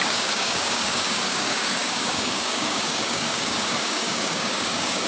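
Steady rushing and splashing of a small cascade: fish-pond outflow water falling into a pool.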